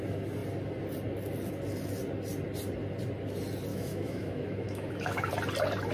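Safety razor (Home Like Shaving Start with a Voskhod blade) drawn over lathered stubble in a touch-up pass, a brief crackle of the blade cutting about five seconds in, over a steady low hum.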